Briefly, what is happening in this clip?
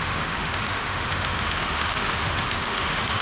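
HO-scale model train (KiHa 40 series railcars) rolling along the track toward the camera, its wheels clicking over rail joints and turnouts.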